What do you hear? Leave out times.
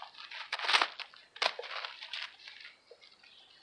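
Dry leaf litter and twigs on the forest floor crunching and rustling as someone moves through them, in irregular bursts.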